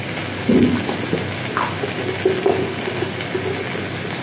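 Onion-tomato masala sizzling steadily as it fries in a metal kadhai, with a few small clicks and one sharper click about two and a half seconds in.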